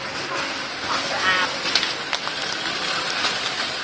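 Leaves and twigs of a java plum tree rustling and crackling as a long bamboo pole is jabbed up into the branches to knock down fruit. The sound is a run of sharp clicks from about halfway in, over a steady hiss.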